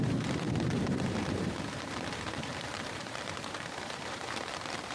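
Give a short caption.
Heavy rain pouring onto a river and its bank, a dense patter of drops with many sharp close ticks.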